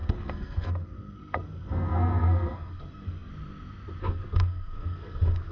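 Handling noise on a close camera microphone: uneven low rumble and rustling with sharp clicks and knocks, as fishing line and a wire rig are handled among tall grass.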